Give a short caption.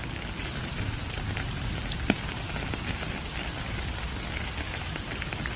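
Light rain falling: a steady hiss of rain with scattered sharp drop ticks, a few of them louder.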